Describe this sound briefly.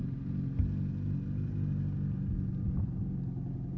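An engine running steadily with a low hum.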